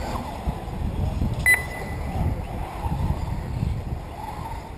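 Distant radio-controlled off-road cars racing on a dirt track, their motors a faint wavering whine over a steady low wind rumble on the microphone. A single short, high beep sounds about one and a half seconds in.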